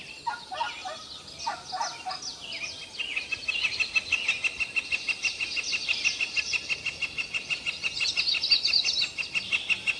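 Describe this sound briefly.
Animal calls.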